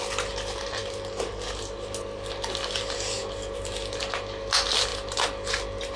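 Protective plastic wrap being peeled off a phone stand and crinkled by hand: light rustling at first, then a run of sharp crackles in the last two seconds.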